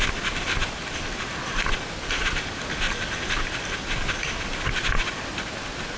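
Footsteps crunching and rustling through dry fallen leaves, an irregular run of small crackles, with two sharper knocks close together about four and a half seconds in.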